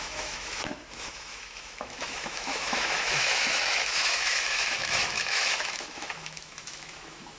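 Used Sanibird silica cage sand, mixed with seed husks and droppings, poured from a canary cage's bottom tray into a plastic bag: a hiss of running grit that swells for a few seconds, then fades. A sharp knock comes about half a second in.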